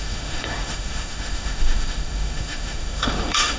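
Soft scratching of a paintbrush rubbing a dried watercolour dot on a paper dot card, a few faint strokes with the clearest one just before the end.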